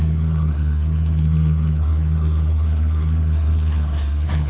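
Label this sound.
skid steer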